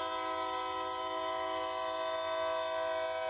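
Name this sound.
train horn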